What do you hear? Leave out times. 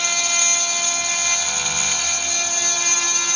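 CNC spindle turning a 3.175 mm single-flute end mill at 16,000 rpm while it mills a profile in aluminium sheet at a 100 mm/min feed: a steady high whine of several held tones over a hiss of cutting.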